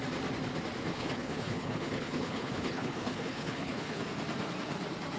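A steam locomotive and its passenger cars running past on the rails, a steady loud rumble with no break.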